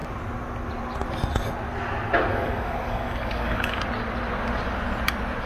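Steady low background rumble with a few light clicks and knocks, the loudest about two seconds in.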